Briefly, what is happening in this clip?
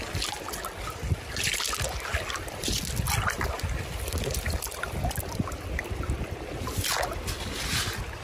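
Shallow river water splashing and sloshing in irregular bursts, over a low rumble of wind on the microphone.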